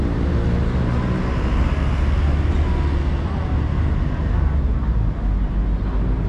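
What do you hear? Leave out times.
Busy city road traffic: a steady, loud rumble of passing vehicles.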